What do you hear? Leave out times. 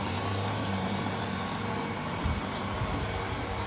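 Render spraying machine running steadily with a low, even hum, pumping render to the spray hose.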